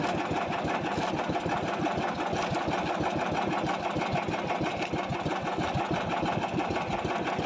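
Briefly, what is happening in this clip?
Small boat engine running steadily at an even, fast beat.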